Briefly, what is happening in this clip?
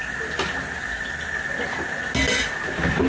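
Dishes being washed by hand in a kitchen sink: tap water running steadily, with small clinks of dishes.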